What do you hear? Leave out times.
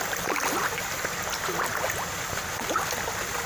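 Small splashes and plops at a water surface as fish move and break the surface.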